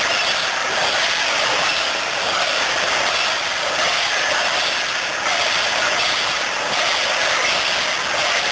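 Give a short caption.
Steady, even din of a large, dense crowd, with no single voice standing out.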